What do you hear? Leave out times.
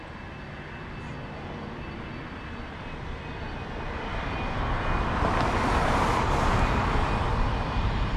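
Embraer Phenom 300 business jet on final approach, its twin Pratt & Whitney Canada PW535E turbofans giving a steady whine over a rumble.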